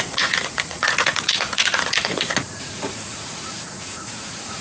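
Aerosol spray-paint can: a couple of seconds of quick, irregular clicks and rattles, then a steady spray hiss starting about two and a half seconds in.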